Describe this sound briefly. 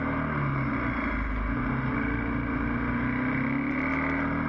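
KTM 1290 Super Duke's V-twin engine revving up hard and falling back again and again as the bike accelerates out of bends and slows into them, over steady wind rush.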